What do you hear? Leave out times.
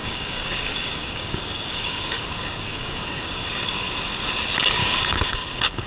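Steady hiss of small waves washing in shallow water at the shoreline.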